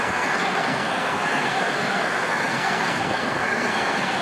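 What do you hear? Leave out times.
ChS8 electric locomotive and its passenger coaches passing at speed: the noise builds as the locomotive comes up.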